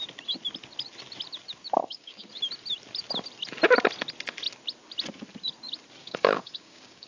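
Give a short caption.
Newly hatched Icelandic chicks peeping: a steady stream of short, high cheeps.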